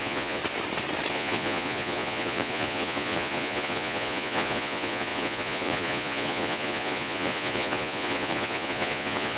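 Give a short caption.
Steady rain falling on a plastic tarpaulin shelter and the surrounding forest, with water streaming off the tarp's edge.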